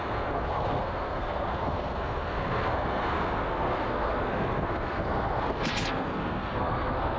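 Whitewater rapids rushing loudly around a kayak being paddled through them, with water and wind buffeting the camera microphone. A couple of sharp clicks about six seconds in.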